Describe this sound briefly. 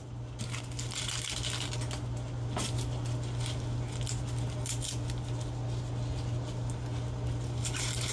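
Onion being trimmed, peeled and sliced with a kitchen knife on a plastic cutting board: rustling and crinkling of the papery onion skin and scattered sharp knocks of the blade on the board.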